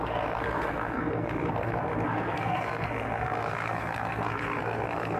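Helicopter engine and rotor noise heard from inside the cabin at an open door: a loud, steady drone with a low hum under it.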